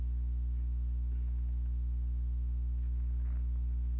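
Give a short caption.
Steady low electrical hum, with a few faint, scattered clicks from a computer keyboard and mouse.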